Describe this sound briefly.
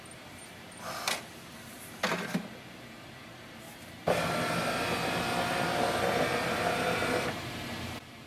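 HP DeskJet 2842e flatbed scanner scanning the printhead alignment page. A few faint clicks come first.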